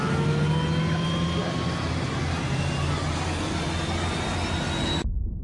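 Road vehicle engines running loud, heard from inside a car, with pitches that slowly rise as the traffic builds. The sound cuts off suddenly near the end.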